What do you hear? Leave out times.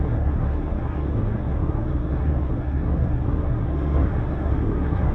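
Honda scooter riding at road speed: steady wind and road noise on the handlebar-mounted microphone over the engine.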